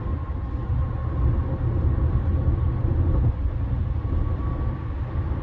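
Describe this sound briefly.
Road and tyre noise inside the cabin of a Honda CR-V cruising at highway speed: a steady low rumble, with a faint steady whine above it.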